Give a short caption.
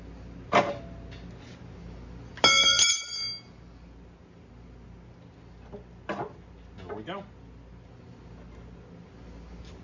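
Scattered metal clinks and knocks as the crankshaft of a 1923 McCormick-Deering 6 HP engine is worked out of its cast-iron block.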